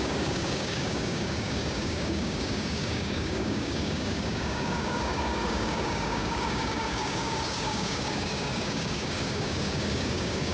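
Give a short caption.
Freight cars (tank cars, flatcars and covered hoppers) rolling past close by, with a steady rumble and clatter of steel wheels on the rails.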